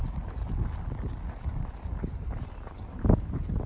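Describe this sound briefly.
Running footsteps on a paved lane, picked up by a handheld phone's microphone, with a steady low rumble underneath.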